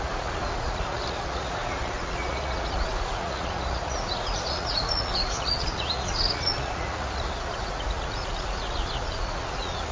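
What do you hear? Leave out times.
Low, uneven rumble of a pair of Class 37 diesel locomotives heard from afar as they climb away up an incline.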